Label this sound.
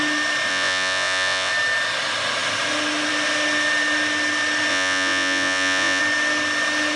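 CNC router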